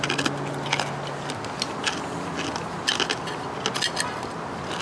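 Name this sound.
fried chicken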